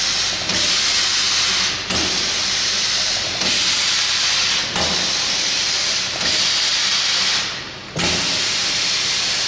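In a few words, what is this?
pneumatic mortiser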